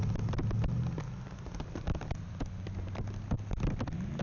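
A pickup truck's engine hums past on a wet, flooded road and fades after about a second. Throughout, dense sharp pops and crackles sound as rain strikes the phone's microphone.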